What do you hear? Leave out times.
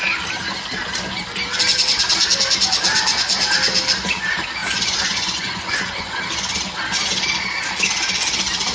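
Many birds giving short calls throughout, with water from a watering can splashing onto the soil of the garden beds.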